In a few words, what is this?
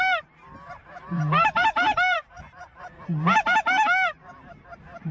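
snow goose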